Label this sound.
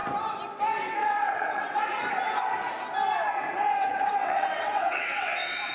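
buzzer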